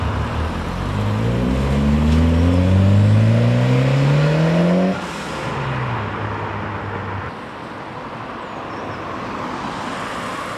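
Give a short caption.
Classic cars and 4x4s pulling away one after another, their engines rising in pitch as they accelerate through the gears.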